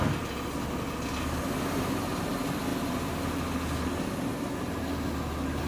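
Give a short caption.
2014 CNG Peterbilt 320 garbage truck with a McNeilus Auto Reach body, its engine running steadily while stopped, giving a low hum with a few faint knocks.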